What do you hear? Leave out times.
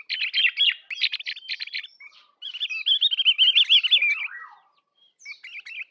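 Ovior (opior) white-eye singing.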